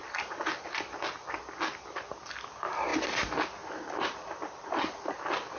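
A person chewing crunchy raw vegetables: a steady run of crisp crunches, about two or three a second. A longer, louder crunch comes a little past three seconds in.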